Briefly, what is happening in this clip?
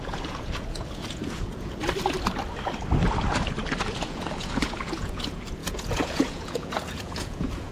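Wind buffeting the microphone in gusts over a steady rush of outdoor noise, with a few scattered clicks.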